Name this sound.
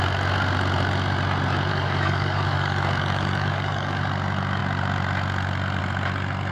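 tractor engine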